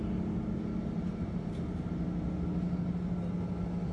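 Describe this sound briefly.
City bus driving along a street, heard from inside the cabin.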